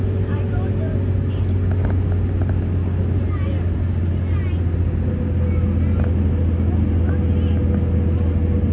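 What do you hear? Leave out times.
Steady low drone of a car's engine and road noise heard from inside the moving car, with faint passenger voices now and then.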